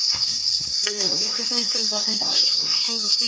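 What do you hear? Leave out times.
A steady, high-pitched chorus of insects droning without a break.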